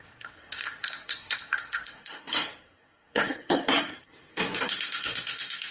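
Chopsticks tapping quickly against a glass jar, then a stainless steel pot lid clattering into place on a stainless pot, then a gas hob's igniter clicking rapidly, about nine clicks a second, as the burner lights.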